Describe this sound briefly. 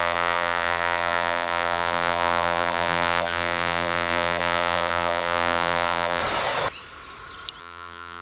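Loaded container wagons of a freight train rolling past close by with a steady rail noise.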